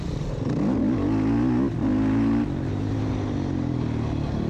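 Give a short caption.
Yamaha YFZ450 quad's single-cylinder four-stroke engine being ridden hard, its pitch climbing and dropping again and again as the throttle is worked and gears change.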